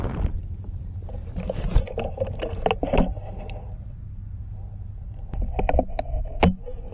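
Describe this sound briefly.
Handling noise right at a hunter's body-mounted camera: clothing and gear rustling, with clusters of sharp clicks and metallic rattles.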